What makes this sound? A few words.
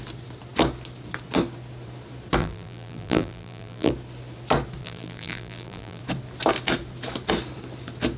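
slime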